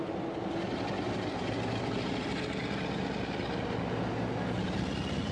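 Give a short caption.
Class 47 diesel-electric locomotive's Sulzer twelve-cylinder engine working hard with the train on the move, passing under a brick overbridge.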